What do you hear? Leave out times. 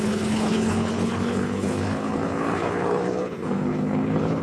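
Britten V1000's V-twin race engine pulling hard on track, its pitch climbing steadily.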